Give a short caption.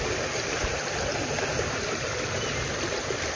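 Shallow creek water running, a faint steady rush.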